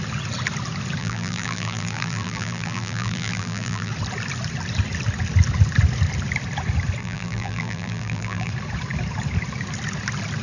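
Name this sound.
stream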